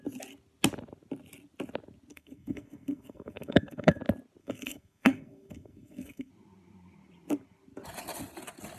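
Elmer's glue slime being kneaded and pressed by hand, with irregular sharp clicks and pops as trapped air bursts from it. A steady noise starts near the end.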